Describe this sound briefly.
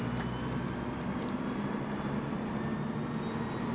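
Alexander ALX300 bus with a Voith automatic gearbox heard from inside the saloon.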